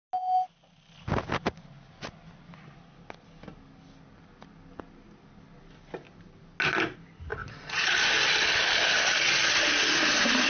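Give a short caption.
A few sharp clicks and knocks.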